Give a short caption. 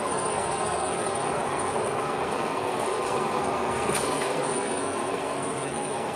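MAN NL323F A22 Gemilang single-deck bus heard from inside the passenger cabin while driving at low speed: a steady engine and drivetrain hum with road noise, and a thin high whine that comes and goes.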